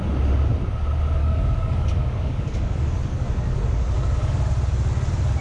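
Motorcycle riding slowly in city traffic, heard through a helmet-mounted microphone: a steady low rumble of engine and wind buffeting on the microphone.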